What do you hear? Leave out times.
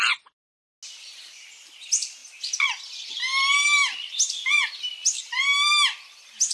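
A monkey calling.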